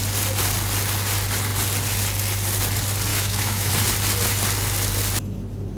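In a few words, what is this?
woodworking tool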